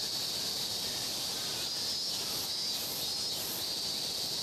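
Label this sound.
insects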